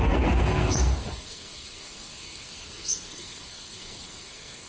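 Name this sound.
bird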